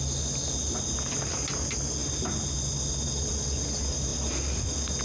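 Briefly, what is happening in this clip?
Steady high-pitched chorus of crickets and other night insects, with a low hum underneath and a few faint clicks.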